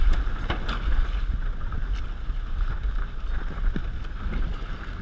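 Water rushing and splashing past a Hobie 16 catamaran's hull while under sail, with wind buffeting the microphone as a low rumble. A few sharp clicks and knocks come through, mostly in the first half.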